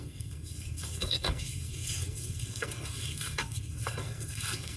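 Scattered light clinks and knocks as the metal pipe and steel joint of a hand pump are handled and fitted together, over a low steady rumble.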